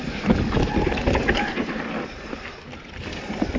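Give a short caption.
Mountain bike descending a rough downhill trail: tyres rumbling over dirt and rocks, with the frame and chain rattling and sharp knocks from impacts.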